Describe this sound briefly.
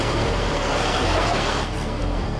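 Isuzu D-Max's diesel engine running at low revs as the ute crawls down a deep dirt rut.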